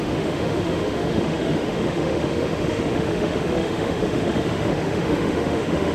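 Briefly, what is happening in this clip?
Passenger motor boat's engine running steadily under way: an even drone with a faint low steady hum beneath it.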